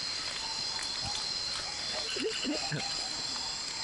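Steady shrill chorus of night insects such as crickets, with four short, low, falling croak-like calls in quick succession about two and a half seconds in.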